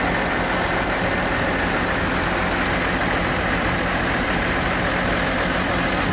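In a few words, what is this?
tractor engine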